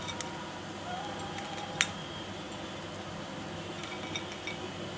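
Budgerigar pecking at and cracking seeds from a seed cluster on a plate: scattered small clicks, one sharper click a little over one and a half seconds in, over a steady low background hum.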